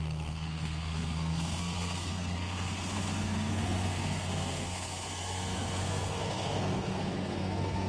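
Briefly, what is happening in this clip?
John Deere 6820 tractor's straight-piped six-cylinder diesel running steadily with a deep drone while it pulls a trailer loaded with sugar beet.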